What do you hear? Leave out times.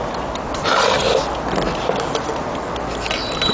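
Platform escapement of a c1900 French brass drum clock ticking rapidly and steadily, a sign that the movement is running.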